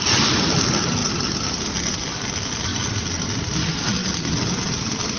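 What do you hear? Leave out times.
Gantry-mounted automatic welding machine's arc welding steel: a steady high-pitched hiss.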